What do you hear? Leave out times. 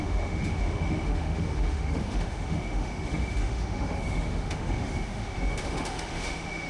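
Tatra tram running along the tracks, heard from inside.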